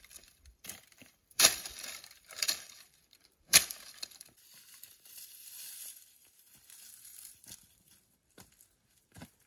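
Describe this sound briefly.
Dry branches snapping.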